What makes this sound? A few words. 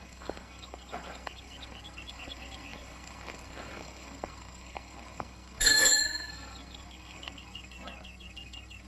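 bicycle bell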